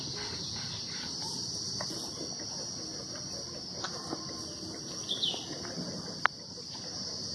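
Steady chirring of insects, with a few sharp clicks, the loudest about six seconds in.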